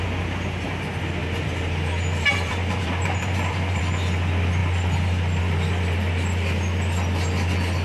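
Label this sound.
bulldozer engine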